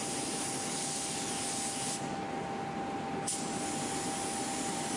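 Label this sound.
spray gun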